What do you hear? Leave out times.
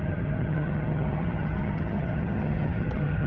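A steady low motor drone with faint steady whining tones over it.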